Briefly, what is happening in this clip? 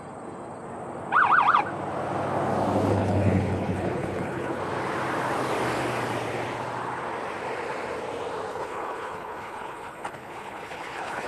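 Convoy vehicles, pickups and trucks, driving past one after another, their engine and tyre noise swelling and fading with each pass.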